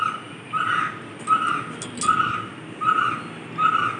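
A bird repeating one short, steady whistled note about once every three-quarters of a second, six times.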